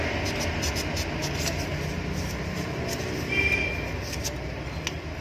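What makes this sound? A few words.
wire handling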